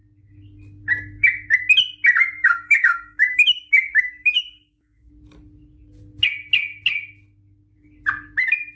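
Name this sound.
bulbul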